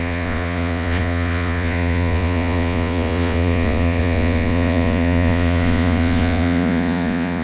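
A heavy diesel engine running close by: a low drone that grows louder for several seconds and stops about seven seconds in, with a tone that falls slightly near the end.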